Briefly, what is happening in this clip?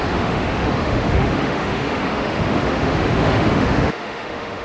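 Ocean surf: waves breaking and washing as a steady rush of water, with wind buffeting the microphone.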